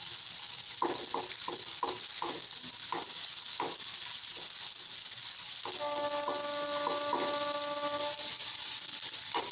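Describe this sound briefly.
Chopped vegetables sizzling in hot oil in a non-stick kadai, with a wooden spatula stirring and scraping the pan in frequent short strokes.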